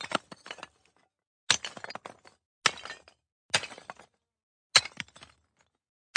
A couple of roof top ceramics break from impact. Recorded with a Sony PCM D100. Enjoy!